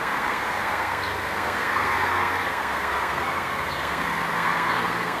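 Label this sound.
ambient noise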